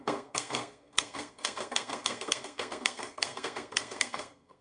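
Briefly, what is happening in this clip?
Olivetti Lettera 25 manual typewriter being typed on.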